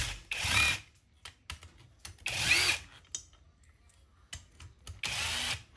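Cordless drill-driver spinning in four short bursts as it backs the bolts out of a pressure washer's brass pump head, the first two back to back. Small metal clicks of handling come between the bursts.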